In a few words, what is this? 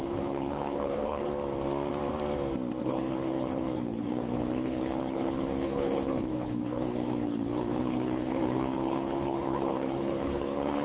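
motorcycle engine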